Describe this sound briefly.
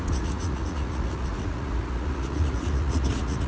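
Pen nib scratching across paper in short, irregular strokes with brief pauses between them as cursive words are written. The scratching is faint, over a low steady hum.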